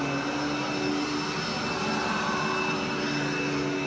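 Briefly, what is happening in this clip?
Royal commercial upright vacuum cleaner running steadily over carpet with a high whine.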